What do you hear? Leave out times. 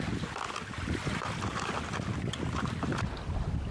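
Wind buffeting the microphone, with scattered clinks and clatter of metal cage feeder baskets being taken out of a plastic tub and set down on the ground.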